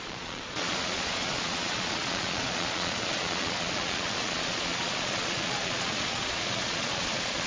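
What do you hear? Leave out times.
Waterfall rushing, a steady wash of falling water.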